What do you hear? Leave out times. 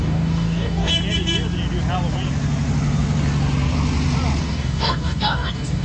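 Vintage Volkswagen Beetles and buses driving slowly past with a steady engine rumble. Horns give short toots several times.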